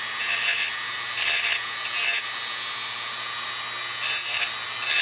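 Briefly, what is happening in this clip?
Handheld rotary tool running with a steady whine.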